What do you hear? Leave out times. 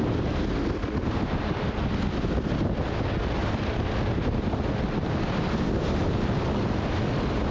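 Jet ski running steadily under way, its engine drone mixed with heavy wind rushing over the microphone and water spray at the hull.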